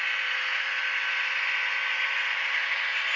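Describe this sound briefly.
HO scale Alco RS-11 model locomotive running on the layout track: a steady whirring rattle of its gears and wheels, mixed with the diesel engine sound from its TCS WOW Sound decoder speaker.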